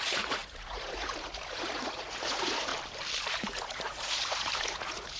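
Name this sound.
fish splashing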